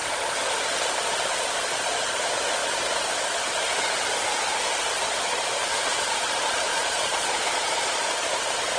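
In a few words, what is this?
heat gun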